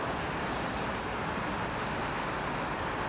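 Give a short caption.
Loud, steady roar of airliner jet engines during approach and landing, with little change in level.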